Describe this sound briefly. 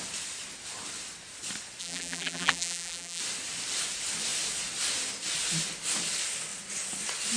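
Sheep moving and feeding in straw bedding: a dry, irregular rustling and crackling of straw.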